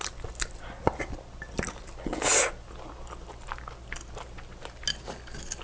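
Person eating rice and spicy stew close to the microphone: chewing, with many small wet mouth clicks and a short rushing noise about two seconds in.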